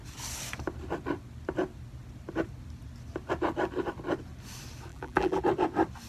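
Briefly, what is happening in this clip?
A hand-held drawing pen scribbling back and forth on paper while colouring in, in short bursts of quick scratchy strokes with brief pauses between.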